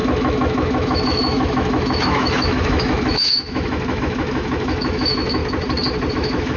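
Diesel tractor engine idling steadily, with a brief break about halfway through.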